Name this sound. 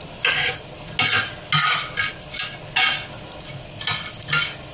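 utensil scraping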